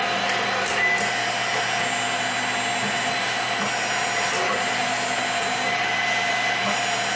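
Printrbot Play 3D printer's stepper motors whining in short moves as the print head travels to probe the bed for auto-levelling, over a steady hum. The whines start and stop every second or so, with a few sharp clicks.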